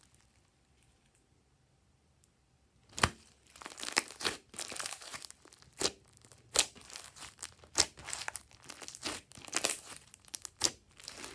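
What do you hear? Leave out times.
Hands squishing and stretching glossy slime with small beads mixed in: sticky clicking and popping in bursts.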